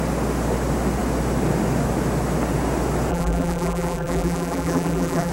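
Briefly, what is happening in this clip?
Steady, unchanging background noise with a constant low hum, typical of an old film soundtrack's hiss and hum, with no distinct sounds standing out.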